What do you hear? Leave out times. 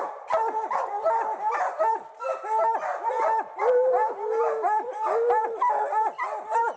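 A pack of hunting hounds barking and baying at a tree, several voices overlapping without a break: the tree bark of hounds holding a black bear up a tree.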